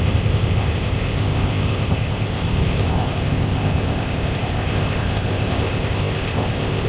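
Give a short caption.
Classic racing motorcycle engine running hard at race pace, loud and continuous, its pitch climbing and falling with throttle and gear changes.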